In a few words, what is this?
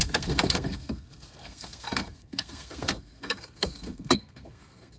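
wind noise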